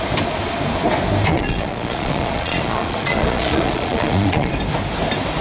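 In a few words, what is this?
stamping press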